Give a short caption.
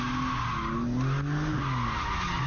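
A BMW E30's engine revving up and down again and again through drift slides, heard from inside the cabin.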